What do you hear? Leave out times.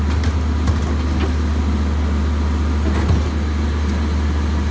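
Crane Carrier garbage truck's diesel engine running with a steady low drone while the Leach rear loader's hydraulic cart tippers lift and dump green wheeled carts, with knocks and clatter of the carts against the hopper.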